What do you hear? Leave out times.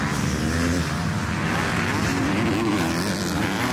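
Yamaha motocross bike's engine revving hard around a dirt track.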